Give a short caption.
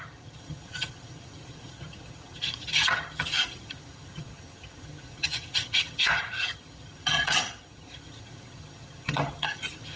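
A chef's knife cutting an onion on a wooden chopping board.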